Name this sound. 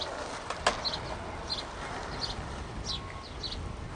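bird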